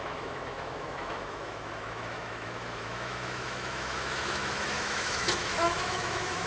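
A car driving over a snowy level crossing toward the listener, its engine hum and tyre noise growing louder, with two short knocks about five and a half seconds in as it crosses the rails.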